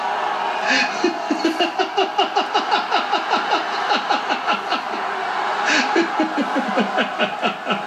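A man's long laugh: a quick run of short 'ha' pulses, about five a second, lasting several seconds.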